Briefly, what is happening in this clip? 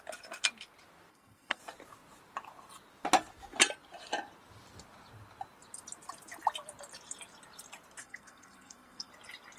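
Scattered clinks, small knocks and drips of water and dishes being handled.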